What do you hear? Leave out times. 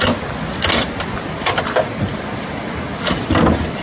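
A small electric fan mounted in the van's rear hatch spins up.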